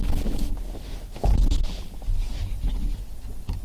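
Low rumble inside a Ford car's cabin as the car moves off, swelling about one and a half seconds in, with a few light clicks near the end.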